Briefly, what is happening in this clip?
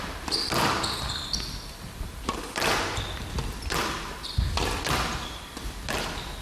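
Squash rally: the hard rubber ball is struck by rackets and smacks off the walls in a run of irregular sharp hits, while court shoes give short squeaks on the floor. The whole rally is fairly faint.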